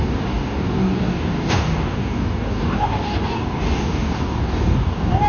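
Steady low rumble of city street traffic, with a short sharp sound about one and a half seconds in and faint voices of passers-by.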